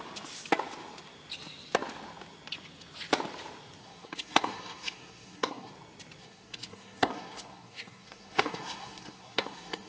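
Tennis rally: a ball struck back and forth with rackets, sharp hits about every second and a quarter, with fainter ticks of the ball bouncing on the hard court between them.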